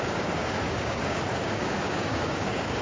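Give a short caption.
Rocky mountain stream rushing steadily as whitewater over and between boulders in a small cascade.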